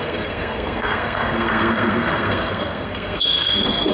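Table tennis rally: the ball clicking off bats and table in a large hall. About three and a half seconds in comes a sharp hit followed by a clear ringing tone lasting about a second.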